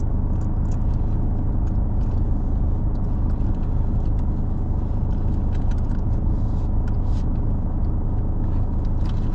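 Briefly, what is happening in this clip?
Car engine idling steadily while the car sits stationary, heard from inside the cabin as a constant low rumble.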